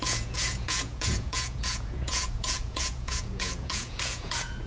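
Steel wire brush scrubbed quickly back and forth over a cast brake caliper mount, about four scratchy strokes a second, scouring corrosion scale and old brake-pad debris off the seats where the pad sliders sit.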